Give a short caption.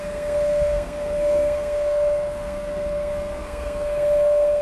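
Gusting wind buffeting the microphone on an open ship's deck, with a steady high tone that holds one pitch throughout and swells and fades with the gusts.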